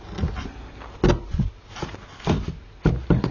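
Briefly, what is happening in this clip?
Handling noise close to the microphone: about a dozen irregular thumps and knocks with fabric rustling as a fleece blanket is pushed and tucked into place by hand.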